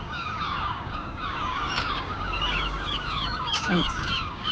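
A flock of birds calling: many short, overlapping calls in a dense, continuous chorus, with one lower, falling call about four seconds in.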